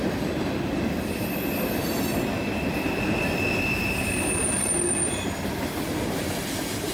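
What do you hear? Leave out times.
Loaded freight cars rolling past on a curve: a steady rumble of steel wheels on rail.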